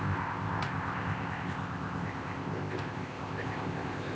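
Steady low mechanical hum over a wash of traffic and forecourt noise at a gas station, with a faint sharp click about a second in.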